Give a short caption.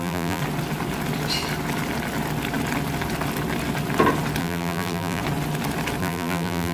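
Thick creamy chicken sauce simmering in a pan on a gas stove, bubbling softly over a steady low hum, with a few scattered pops and ticks.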